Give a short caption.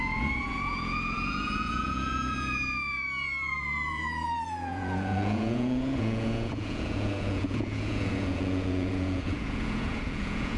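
An emergency vehicle's siren wailing, its pitch sweeping slowly up and down several times, over a motorcycle engine running in traffic.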